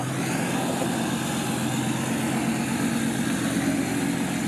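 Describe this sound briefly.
Four-wheel-drive vehicle driving along a dirt track, a steady mix of engine and tyre noise.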